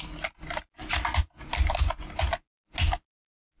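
Typing on a computer keyboard: quick keystrokes in several short bursts, stopping about three seconds in.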